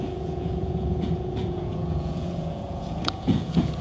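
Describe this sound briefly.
Enshū Railway electric train running, heard from inside the car.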